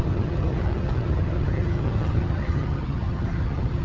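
Street traffic noise: a steady low rumble of cars on the road, with a steady hum running through it.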